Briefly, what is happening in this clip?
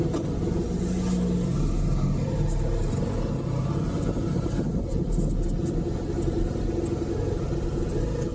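A motorcycle riding along, its engine running under way with steady wind and road noise.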